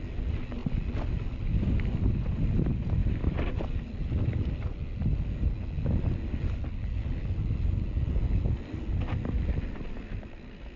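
Wind buffeting the microphone of a GoPro Hero 5 Session action camera on a mountain-bike ride, with scattered knocks and rattles from the bike running over rough trail. The rumble eases a little near the end.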